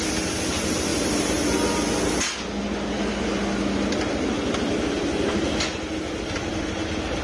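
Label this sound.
scooter engine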